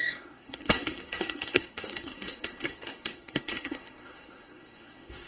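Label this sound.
air fryer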